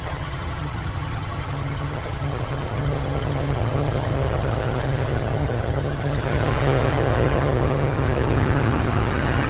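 Ram pickup truck's engine running at low revs as the truck pulls away slowly over grass, the engine and tyre noise growing louder in the second half as it comes closer.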